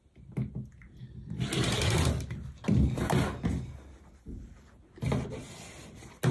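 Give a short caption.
Acrylic quilting ruler and fabric strip sets handled on a cutting mat: sliding and rustling in two stretches.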